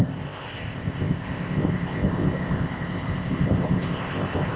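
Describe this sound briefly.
Steady engine hum and road noise of a vehicle travelling along a street, with other motorcycles and cars passing.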